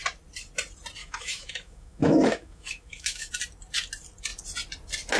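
AMD Ryzen processor's cardboard retail box being opened and its clear plastic clamshell taken out: a run of light clicks and crinkles of cardboard and plastic, with a louder rustle about halfway through.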